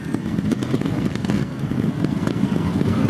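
Trials motorcycle engine running at low revs with a rapid, irregular popping exhaust as the rider works the bike over an obstacle.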